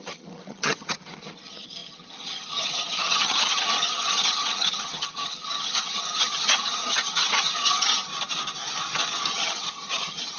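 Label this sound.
ice auger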